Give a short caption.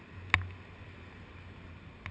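Shallow surf washing around a GoPro Hero2 in its waterproof case, heard faint and muffled through the housing. A few sharp ticks land against the case.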